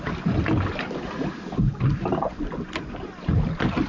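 Water slapping against the hull of a drifting fishing boat, with a few short knocks scattered through.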